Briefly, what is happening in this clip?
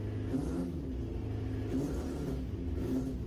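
Kawasaki 400cc inline-four engine in a quad running and being blipped on the throttle, the revs rising and falling over and over; the engine does not want to rev up.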